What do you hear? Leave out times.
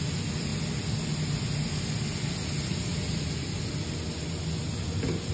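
Meat and vegetables sizzling on a hot flat-top griddle, a steady hiss over a low kitchen hum.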